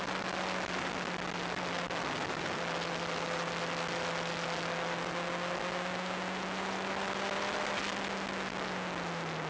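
Onboard sound of a turbocharged, open-cockpit track car at speed: the engine holds a steady high note under heavy wind rush. About eight and a half seconds in, the revs fall away as the car slows for a corner, with a brief rise in pitch near the end.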